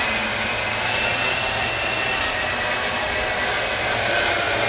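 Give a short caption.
3W16-10 eight-rotor agricultural spraying drone in flight: a steady, loud propeller buzz whose pitch wavers slightly as the rotors change speed to hold and steer it.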